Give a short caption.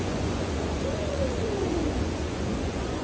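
Steady, loud rushing noise from the Studio Tour's earthquake subway-station set effects.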